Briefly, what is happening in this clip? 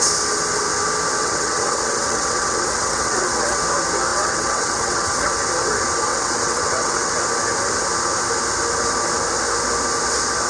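Automated airport people-mover train running through a tunnel, heard from inside the car.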